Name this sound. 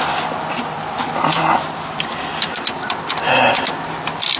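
ratchet wrench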